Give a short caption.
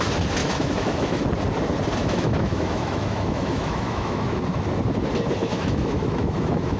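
Passenger coach of an express train running at speed, heard from the open doorway: a loud, steady rumble and rattle of the wheels on the rails, mixed with rushing air.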